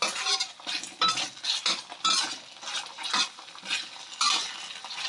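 Metal spoon stirring and scraping against a stainless steel wok, with a sharp scrape or clink every half second to a second. Underneath, rendang spice paste with galangal and lemongrass sizzles in hot oil as it is sautéed until fragrant.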